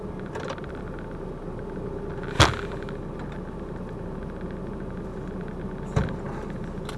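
Lorry's diesel engine idling steadily, heard inside the cab while stationary in traffic. A sharp click about two and a half seconds in and a smaller one about six seconds in.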